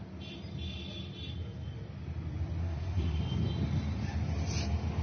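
Low motor vehicle engine rumble, growing louder toward the end.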